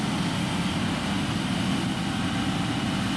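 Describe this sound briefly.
Fendt 720 Vario tractor's six-cylinder diesel running steadily under working load while it pulls a Väderstad Tempo V8 precision planter. The machinery noise is constant, with faint steady high tones over it.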